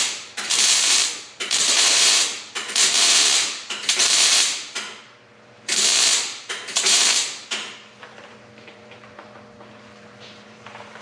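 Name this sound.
welder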